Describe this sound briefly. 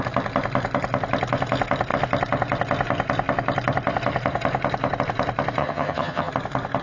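Homemade candle-heated hot-air Stirling engine running, its flywheel turning a small generator.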